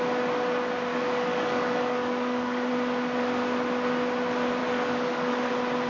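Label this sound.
road roller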